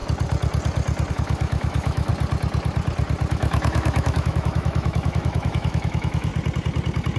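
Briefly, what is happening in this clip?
John Deere M tractor's two-cylinder engine running steadily under way, with a rapid, even beat of exhaust pulses.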